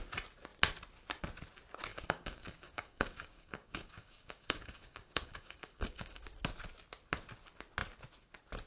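A deck of oracle cards being shuffled by hand: a long run of quick, irregular card clicks and rustles.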